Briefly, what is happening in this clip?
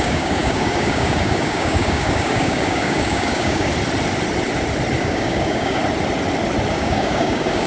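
Ocean surf from ex-Hurricane Franklin's swell breaking and washing up a sandy beach, a steady rushing noise with a low rumble, likely wind on the microphone.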